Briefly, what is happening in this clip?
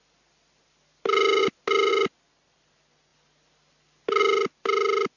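Telephone keypad dialling a number: a quick run of about fifteen short two-tone DTMF beeps.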